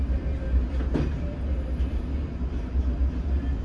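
Steady low rumble of background room noise, with one faint knock about a second in.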